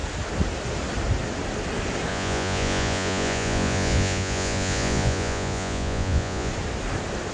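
Wind buffeting the microphone in irregular gusts over the steady rush of sea surf.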